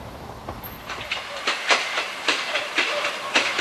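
Wind rumble on the microphone, then from about a second in an approaching railcar: irregular sharp clicks of its wheels over the rail joints, several a second.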